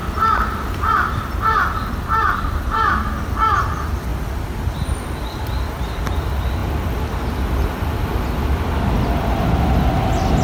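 A bird calling seven times in an even series, about three calls every two seconds. Near the end, the rumble of an approaching Keikyu Line train starts to rise.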